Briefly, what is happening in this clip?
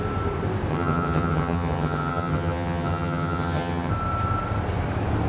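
Heavy forklift engines running while they pull a locomotive onto a flat car.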